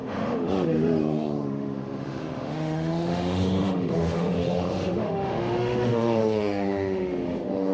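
Tuned Honda Sonic 150 race motorcycle engines, four-stroke singles, revving, their pitch rising and falling several times.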